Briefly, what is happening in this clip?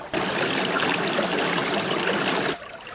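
Shallow creek water trickling and running over stones.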